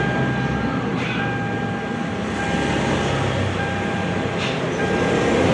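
A steady low mechanical hum with a faint high whine; no distinct events.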